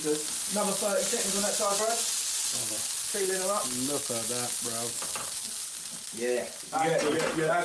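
Beef burger patty sizzling in a ridged griddle pan, pressed down with a slotted metal spatula; a steady hiss of frying fat.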